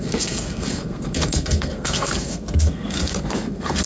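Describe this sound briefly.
Clear plastic pocket pages of a ring-binder cash wallet being flipped through by hand: a quiet, irregular scatter of light clicks and rustles.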